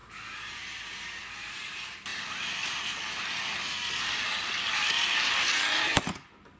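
Small homemade robot's electric drive motors and gears running as it moves across the floor, growing louder as it comes closer, with a short break about two seconds in. It stops with a click about six seconds in.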